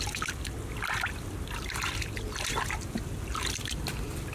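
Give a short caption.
Hands sloshing and splashing in shallow muddy water while groping in the mud for fish: irregular short splashes, some longer and louder.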